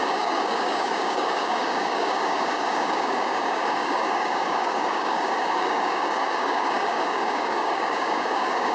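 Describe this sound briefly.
Shallow river water rushing steadily over a low line of rocks.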